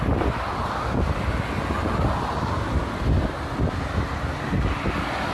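Gusty typhoon wind buffeting the microphone in irregular low thumps, over a steady rush of vehicle running noise from road traffic and a slowly moving electric train.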